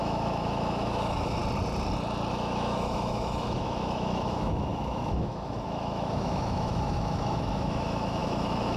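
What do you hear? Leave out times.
Dirt bike engine running steadily while the bike is ridden along.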